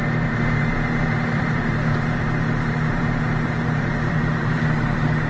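Combine harvester running steadily while unloading shelled corn through its auger into a gravity wagon, heard from inside the cab as an even drone with a faint steady whine.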